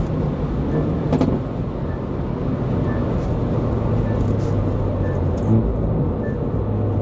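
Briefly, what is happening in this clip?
Hyundai Veloster N's turbocharged 2.0-litre four-cylinder engine and exhaust droning steadily at cruise, heard inside the cabin along with tyre and road noise.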